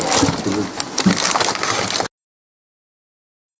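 Handling noise of small clicks and rustling, as things on the table are handled. It cuts off abruptly about two seconds in, into dead silence.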